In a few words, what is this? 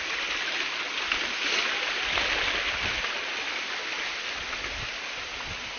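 waterfall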